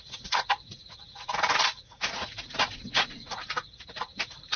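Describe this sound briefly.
Scattered light knocks and clicks of a spirit level and hands handled against a wooden 2x4 fastened to brick.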